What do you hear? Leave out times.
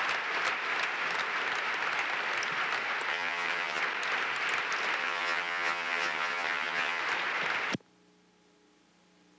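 A large audience applauding, dense and steady.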